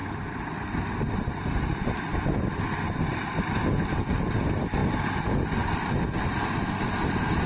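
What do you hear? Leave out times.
Kubota combine harvester's diesel engine running steadily as the machine cuts rice.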